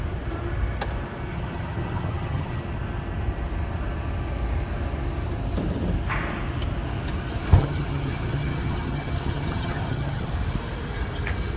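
Bruno electric wheelchair crane running as it lowers a folded-up manual wheelchair into a pickup bed, over a steady low rumble. A single thump comes about eight seconds in, and a high thin whine runs from then until it cuts off suddenly near the end.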